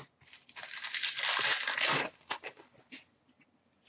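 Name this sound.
card pack wrapper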